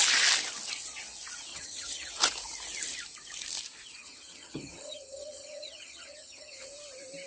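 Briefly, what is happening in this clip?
Chickens clucking and calling.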